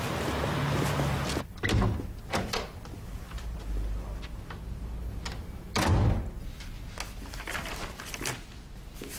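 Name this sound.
door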